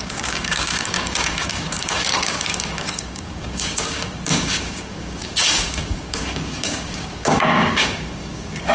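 Crackly rasps of blue masking tape being pulled off its roll and pressed along the edge of a walnut slab, then several sharp clicks and knocks. The loudest knock comes near the end, as a spirit level is set down on the slab.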